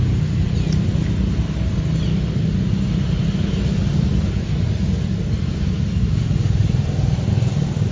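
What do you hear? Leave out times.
Steady low outdoor rumble, with a few faint high chirps over it.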